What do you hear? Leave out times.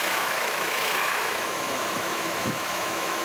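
Motor-driven cloth buffing wheel running steadily, with a wooden Japanese knife handle pressed against it to polish it by friction heat.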